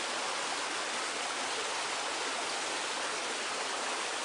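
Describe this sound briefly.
Mountain stream running over rocks and small cascades: a steady rush of water that holds even throughout.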